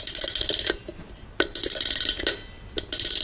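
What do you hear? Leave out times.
A soft chiming note fades out.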